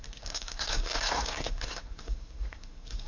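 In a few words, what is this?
card pack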